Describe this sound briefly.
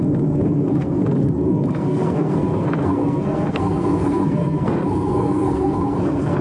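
Wind buffeting the bike-mounted camera's microphone, together with the roar of road-bike tyres on tarmac, at about 30 mph. Short knocks from road bumps come through now and then.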